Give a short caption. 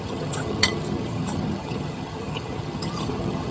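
Metal spoon and fork clinking and scraping against a bowl as pasta is stirred and twirled: scattered sharp clinks, three of them louder, over a steady low hum.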